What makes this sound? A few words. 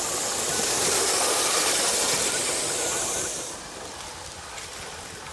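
model steam locomotive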